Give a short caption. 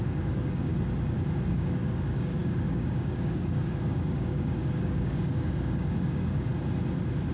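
Steady low hum and rumble of a tanker's onboard machinery, unchanging throughout, with a few constant tones riding over it.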